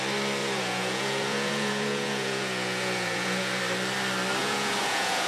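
Super modified pulling truck's engine running hard under load down the track, its pitch wavering slightly. About four and a half seconds in, the steady engine note gives way to a rougher noise.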